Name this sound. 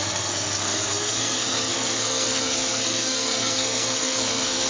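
lathe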